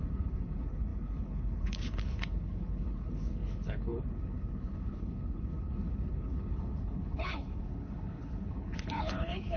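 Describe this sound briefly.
Steady low rumble of wind and road noise in the open cabin of a 1967 Lincoln Continental convertible driving with the top down.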